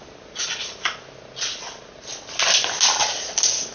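Pages of a book being leafed through by hand: several soft paper rustles and page flips, louder near the end.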